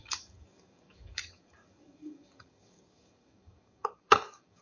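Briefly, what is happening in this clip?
Close-up chewing and crunching of very hard, oven-baked and dried clay pieces.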